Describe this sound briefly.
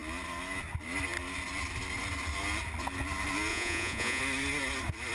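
Dirt bike engine heard close up from an onboard camera, its revs rising and falling over and over as the throttle is worked, with wind noise and a few sharp knocks from the bumpy track.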